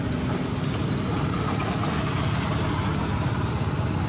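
Steady outdoor background noise with a low rumble, and a few faint, short high chirps scattered through it.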